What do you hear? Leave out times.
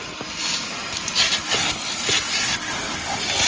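1969 Electrolux Model 1205 vacuum cleaner running, its crevice tool scraping and rubbing across car carpet. The suction hiss rises and falls irregularly as the nozzle is pushed along and pressed into the carpet.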